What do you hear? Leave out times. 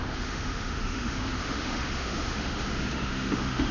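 Busy city street traffic: cars and buses passing close by.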